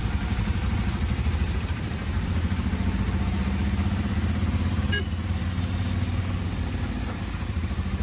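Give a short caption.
Auto-rickshaw's small engine running steadily as the vehicle drives, heard from the passenger seat over an even hiss of rain and wet road.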